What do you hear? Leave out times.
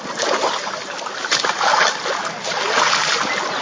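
Shallow muddy canal water splashing and sloshing irregularly around a person's legs as he wades, over the steady sound of the flowing water.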